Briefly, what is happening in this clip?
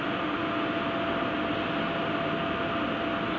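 Steady hum and whir of running high-frequency plastic welding machinery, holding one unchanging tone.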